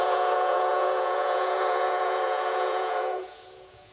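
Steam whistle of the steam locomotive C56 160 sounding one long, loud blast that cuts off about three and a half seconds in, leaving a softer hiss of steam.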